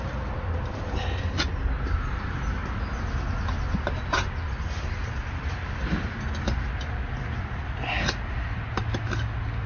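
A screwdriver levering a small tyre's bead over a steel wheel rim, with a few sharp clicks and scrapes of metal on the rim. A steady low rumble runs underneath.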